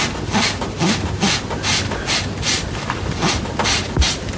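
Damp melamine sponge rubbed back and forth against a textured plaster wall, a faint, quick scrubbing of about two to three strokes a second as it wipes off a pencil mark. A small click about four seconds in.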